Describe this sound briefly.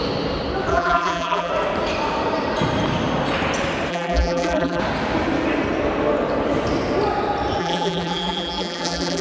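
Indoor futsal play in a large echoing hall: the ball is kicked and bounced on the wooden floor again and again, with players' voices calling out throughout.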